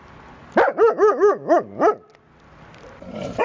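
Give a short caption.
Dogs barking.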